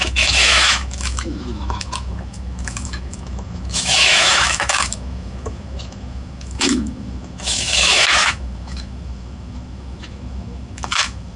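Glossy photobook pages that are stuck together being peeled apart, making a tearing, crackling noise three times about four seconds apart, with sharp snaps as the pages come free.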